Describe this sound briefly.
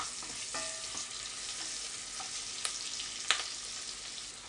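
Onions sizzling as they are sautéed in butter and olive oil in a pot, with clicks and taps of a utensil stirring them.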